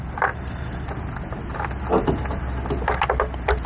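Small clicks and taps of a tether cable's connector being handled and fitted onto the plastic hull of a Gladius Mini underwater drone. There are a couple of single clicks, then a quick run of clicks near the end, over a steady low rumble.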